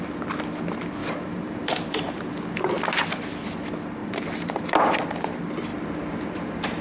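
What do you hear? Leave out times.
A book and a spiral notebook being handled on a desk: a few light clicks, taps and rustles.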